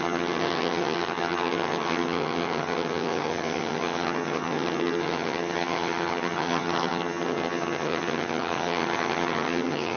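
Dirt-track stock car engines running as the cars circle the oval, a steady drone with little rise or fall in pitch.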